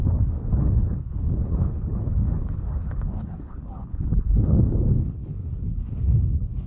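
Wind buffeting the microphone of a body-worn GoPro action camera, a steady low rumble that swells and dips unevenly, mixed with the rustle and knock of walking over dry grass and rocks.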